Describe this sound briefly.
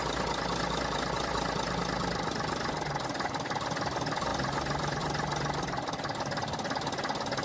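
AEC 9.6-litre six-cylinder diesel engine of a Routemaster bus idling steadily with its bonnet open.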